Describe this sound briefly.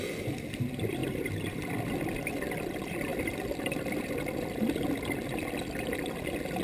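A scuba diver's regulator breathing, heard underwater.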